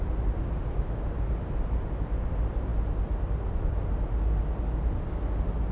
Rue Marie Curie, Esch-sur-Alzette, Luxemburg - river Alzette tube drone
River Alzette flows in a tube under most parts ot town, since the 1910s. At this point it comes to view, in a concrete canal. Water flow is mostly inaudible, but an immense drone streams out of that canal, maybe traffic and industrial noise from the other side of the city.
(Sony PCM D50, Primo EM272)